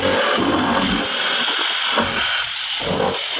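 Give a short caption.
CNC vertical machining centre face milling a rusty steel workpiece, the cutter running steadily through the metal.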